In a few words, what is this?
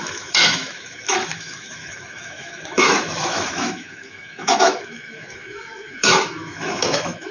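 spoon stirring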